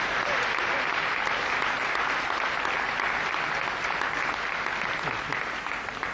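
Audience applauding: dense, steady clapping that thins out and dies away near the end.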